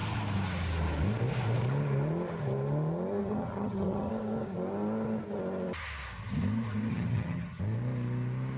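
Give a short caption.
Ford Escort Mk2 rally car at full attack: the engine revs hard, its pitch climbing and dropping with gear changes and lifts for the corners, over tyre and gravel noise.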